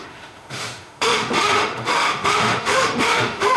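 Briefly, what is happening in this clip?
Hand hacksaw cutting through a plywood panel in quick, even back-and-forth strokes, with a couple of short pauses.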